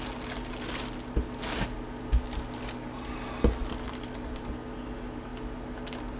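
Hands handling a clear plastic card sleeve, with soft crinkling and rustling. A few light knocks come as the cards are set down on a cardboard box.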